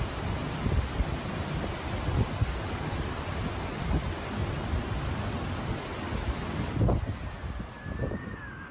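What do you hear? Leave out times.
Hurricane wind blowing hard, with gusts buffeting the microphone.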